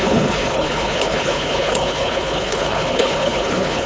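Computer mouse clicking a handful of times, single sharp clicks roughly a second apart, over a faint steady room hiss.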